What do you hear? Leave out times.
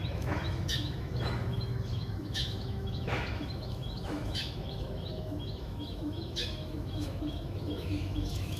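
Kittens chewing grilled dried fish: a run of irregular sharp crunches and clicks, with short high chirps of birds in the background over a steady low rumble.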